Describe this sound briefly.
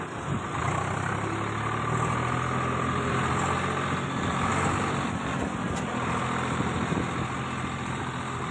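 Farm tractor's diesel engine running steadily while it drives across a field, heard from on board the tractor.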